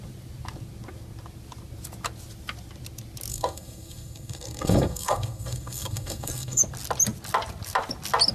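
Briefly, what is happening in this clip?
Hand ratchet clicking in quick runs as it turns a socket on a spark plug in the 2001 Ford Expedition's 4.6L V8, working the plug out of the aluminum head by hand.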